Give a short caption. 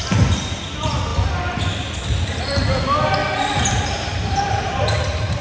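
A basketball bouncing on a hardwood court in a large, echoing gym, with players calling out during play.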